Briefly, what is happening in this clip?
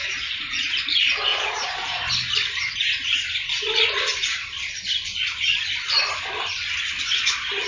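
Small caged songbirds, canaries and finches, chirping and twittering continuously.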